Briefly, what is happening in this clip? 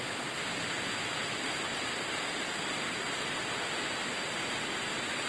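A shallow rocky river rushing in rapids over boulders: a steady, unbroken white-water rush.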